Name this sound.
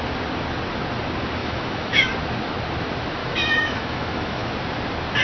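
cat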